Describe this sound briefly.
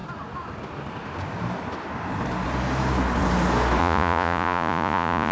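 A car passing on the road.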